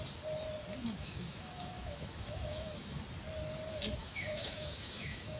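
A bird gives a series of short, level whistled calls over a steady high-pitched buzz. Dry leaf litter crackles underfoot about four seconds in and again near the end, the loudest sounds.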